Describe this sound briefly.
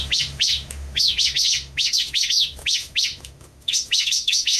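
Bar-winged prinia (ciblek) singing.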